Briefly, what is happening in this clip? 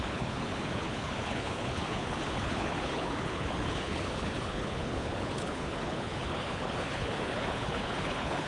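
Rushing mountain river tumbling over boulders, a steady continuous rush.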